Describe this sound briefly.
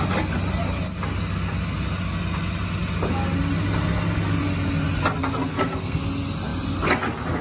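Caterpillar hydraulic crawler excavator's diesel engine running steadily, with scattered short clanks and knocks.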